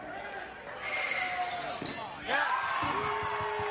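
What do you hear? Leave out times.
A basketball being dribbled on a hardwood gym court during a game, with many voices from spectators and players talking and calling out over it.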